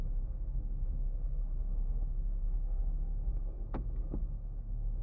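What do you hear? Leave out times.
Car cabin noise as heard from behind the windscreen.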